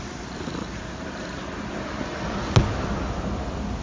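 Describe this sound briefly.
Tabby cat purring steadily and faintly, close to the microphone.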